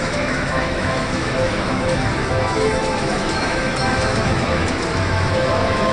Walking with binaural mics in a casino in Las Vegas
NV, USA, 5 July